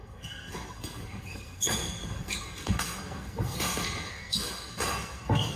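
Badminton rally: sharp cracks of rackets striking the shuttlecock in quick succession from about one and a half seconds in, with short shoe squeaks on the court mat, echoing in a large sports hall.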